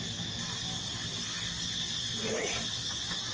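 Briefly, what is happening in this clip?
Steady, high-pitched drone of insects.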